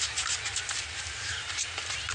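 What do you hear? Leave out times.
Sounds of a basketball game on an asphalt court: irregular sharp knocks and slaps of the ball bouncing and players' feet on the court, over a steady low hum.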